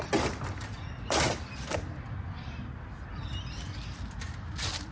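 Flat metal panels of a flat-pack fire pit being handled, knocking and scraping against each other. There are a few sharp clanks, the loudest about one and a half seconds in.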